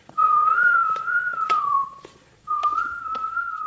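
A person whistling a tune in two short phrases, the first drifting down in pitch at its end, with light footstep clicks beneath it.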